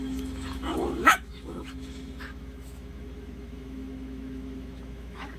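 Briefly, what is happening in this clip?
Dogs play-fighting.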